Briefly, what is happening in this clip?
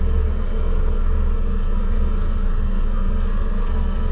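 Diesel engine of a Merlo telehandler running with a steady low rumble as it lifts panel packs off the trailer.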